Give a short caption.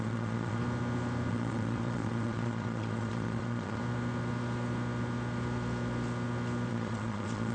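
1984 Kenmore microwave oven running, a steady electrical hum while it heats a Resolve stain stick inside.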